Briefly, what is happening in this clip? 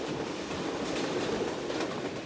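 Passenger train running at speed, heard through an open window: a loud, steady rumble of wheels on rails with the clickety-clack of rail joints and a few sharper clacks.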